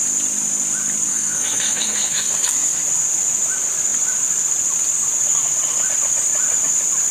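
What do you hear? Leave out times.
Steady high-pitched drone of insects in a swamp forest, with scattered short bird chirps over it.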